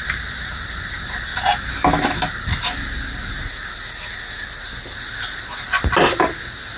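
A printed circuit board handled and turned over on a wooden tabletop: a few faint taps and clicks, with a sharper cluster of clicks about three-quarters of the way through.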